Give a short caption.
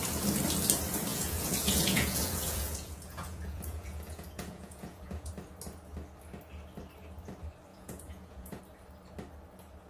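Shower spray from a handheld shower head running onto rubbing hands, a steady hiss full of splashing.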